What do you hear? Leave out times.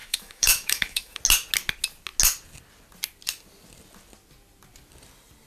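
Crosman 130 .22 multi-pump pellet pistol being pumped.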